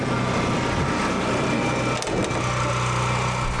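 An engine running steadily at idle, with a short click about two seconds in.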